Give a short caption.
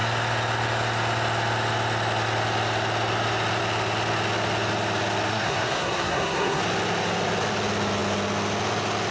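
Ursus 1224 Turbo tractor's four-cylinder turbocharged diesel engine running steadily and loud.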